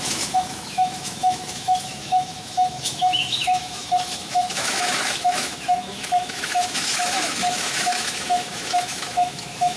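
A bird repeating one short, clear note at the same pitch, evenly a little over two times a second, with a few brief rustles about five and seven and a half seconds in.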